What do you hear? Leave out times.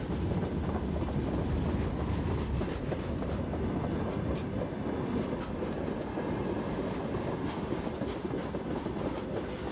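Loaded freight wagons rolling past close by, steel wheels clattering over the rail joints in a continuous clickety-clack over a heavy rumble.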